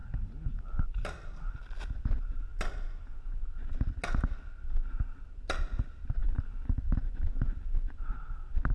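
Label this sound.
paintball marker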